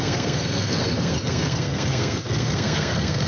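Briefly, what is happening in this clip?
Steady low engine rumble of slow, congested street traffic, heard from a motorcycle riding in it.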